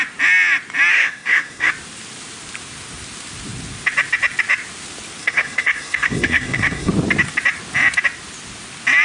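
Ducks quacking: a run of about five loud quacks, then stretches of rapid chattering notes mixed with more quacks, and a few single quacks near the end.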